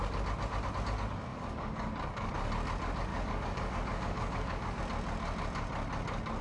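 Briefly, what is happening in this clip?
Caterpillar 977K track loader's diesel engine idling steadily just after being started, having sat for a couple of weeks.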